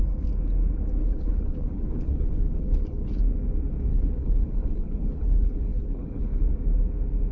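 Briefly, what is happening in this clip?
Steady road and engine noise of a car driving, heard from inside: a constant low rumble with a faint steady hum.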